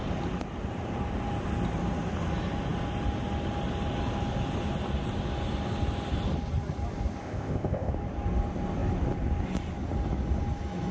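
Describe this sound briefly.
Steady roar of airport apron machinery around a parked airliner.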